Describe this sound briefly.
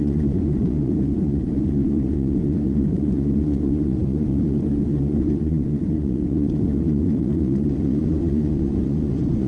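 Boeing 757-200's twin jet engines at takeoff-climb power heard from inside the passenger cabin: a loud, steady, deep noise that holds unchanged during the climb just after lift-off.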